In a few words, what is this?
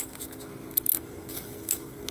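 lock pick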